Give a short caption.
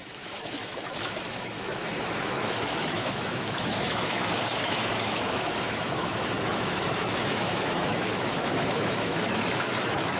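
Steady rushing sound of waves.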